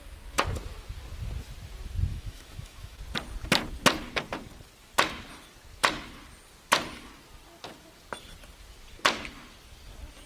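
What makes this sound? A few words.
tool strikes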